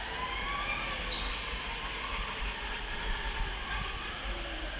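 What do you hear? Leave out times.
Go-kart motor heard from on board, its whine gliding up and down in pitch as the kart speeds up and lifts through the bends, over a steady low rumble.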